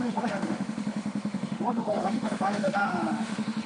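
Small engine of a farm machine running steadily with an even, low throbbing hum as it pulls a soil-levelling bar through stony ground.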